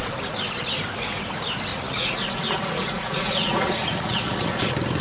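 Outdoor nature ambience: short, high, falling chirps about twice a second over a thin, steady, high whine that breaks off now and then, with a low rumble beneath that grows louder near the end.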